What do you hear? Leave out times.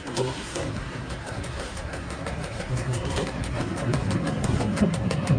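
An ATM tram running along street track, its motors humming low and growing steadily louder as it picks up speed.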